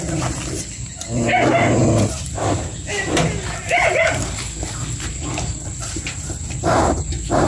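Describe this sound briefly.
A dog barking in short bursts.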